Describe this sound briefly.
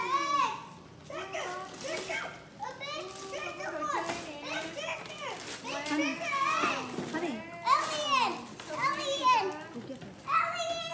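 Young children's high-pitched excited voices, chattering and exclaiming almost without pause, with paper rustling as tissue paper is pulled from gift bags.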